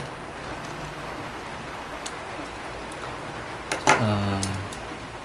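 A few small, sharp clicks of a screwdriver working the screws of a laptop's chassis during reassembly. Late on, a brief steady low hum lasting under a second is the loudest sound.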